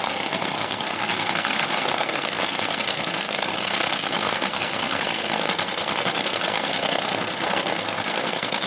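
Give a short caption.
Top Fuel dragster's supercharged nitromethane-burning V8 running steadily and loud during a pit warm-up.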